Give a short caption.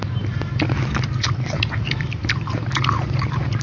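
Children biting into and chewing small, firm, sour green fruits: irregular sharp crunches.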